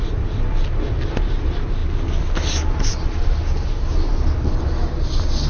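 Oil pastel scraping back and forth across drawing paper as a shape is coloured in, over a low steady rumble, with a few brief papery brushes about halfway through and near the end.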